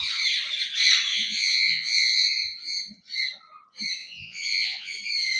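Pet parrots chattering and squawking in irregular bursts of high calls, with a brief lull about two-thirds of the way through.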